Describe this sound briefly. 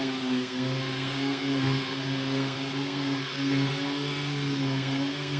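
Round-pad electric sander hooked to a dust extractor, running steadily as it sands the old oil finish off cedar boards.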